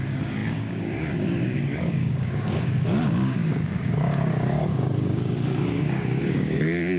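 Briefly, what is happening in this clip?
Motocross dirt bike engines racing, their revs rising and falling unevenly.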